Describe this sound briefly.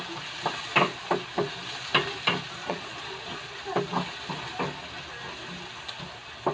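Chopped onion and garlic sizzling in hot oil in a stainless steel pot while a wooden spatula stirs and scrapes, clacking against the pot many times.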